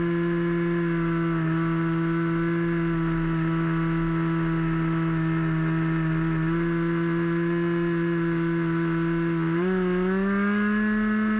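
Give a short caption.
Model airplane engine of a Sig Kadet LT40 RC trainer running steadily, heard up close from a camera mounted on the plane.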